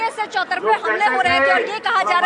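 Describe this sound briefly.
Crowd chatter: many people talking at once, their voices overlapping without a break.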